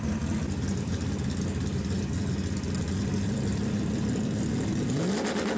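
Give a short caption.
Fox-body Mustang drag car's engine held at high revs during a burnout, with tire hiss. A low, steady idle rumble follows while it stages.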